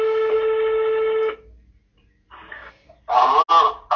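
Smartphone's call tone heard through its loudspeaker: one steady tone lasting about a second and a half, typical of a ringback tone while a call goes through. It is followed near the end by a short burst of voice.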